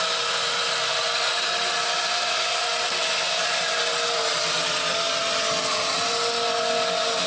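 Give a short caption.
Drive of a 1:8 scale RC Caterpillar 390D excavator's tracked undercarriage running: a steady whine of small motors.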